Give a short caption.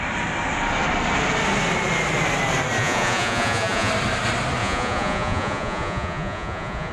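Boeing 787-8 Dreamliner's twin turbofan engines at takeoff power as the airliner climbs out overhead.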